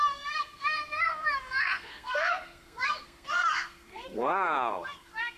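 Young children's high-pitched voices calling out and chattering excitedly, with one longer call that rises and falls in pitch about four seconds in. A faint steady hum runs underneath.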